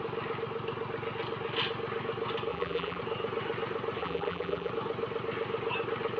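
Old farm tractor's diesel engine idling steadily, with a couple of brief metal knocks about one and a half to two and a half seconds in as the hitch and implement are handled.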